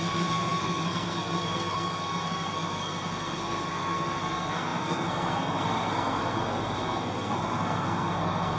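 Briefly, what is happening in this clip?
A 2001 Ford SVT Lightning's supercharged 5.4-litre V8 idling steadily through Bassani headers and a stainless cat-back exhaust.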